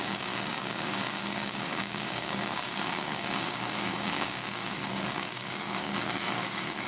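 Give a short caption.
MIG (GMAW) welding arc running on 0.035 ER70S-6 steel wire, laying one continuous bead on a steel post and base plate.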